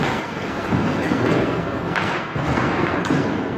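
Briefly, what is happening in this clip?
Ice-rink sounds: skates and goalie pads scraping on the ice.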